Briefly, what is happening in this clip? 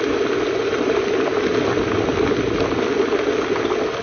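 Glass electric kettle switched on and heating water: a steady bubbling rumble with fine crackling from the water inside.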